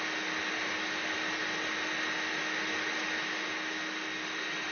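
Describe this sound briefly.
Shop vacuum running steadily, used as a bee vacuum with its hose against comb covered in bees, a continuous rushing noise with a steady hum and a higher whine.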